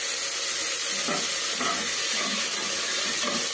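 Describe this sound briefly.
Chopped onion and tomato frying in oil in an aluminium pressure cooker: a steady sizzle, with a few scrapes of stirring against the pot.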